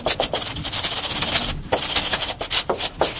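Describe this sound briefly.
A straightedge scraped back and forth over a sandy mortar bed, levelling the floor before tiling: a gritty scraping in repeated strokes with short breaks between them.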